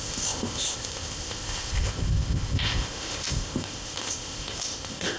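Handling noises of a vacuum hose being fastened by hand to an angle grinder: soft rubbing and low thuds, then several sharp clicks in the second half.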